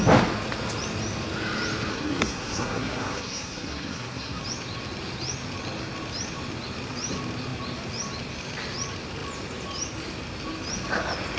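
Outdoor ambience with a bird repeating a short, high, upward-sweeping chirp a little more than once a second. A single brief knock sounds about half a second in.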